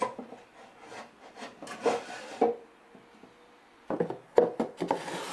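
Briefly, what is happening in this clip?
Plywood trays and boxes being handled on a workbench: a string of wooden knocks and clacks, with wood sliding and rubbing against wood as the slotted trays are pushed into a small plywood drawer cabinet.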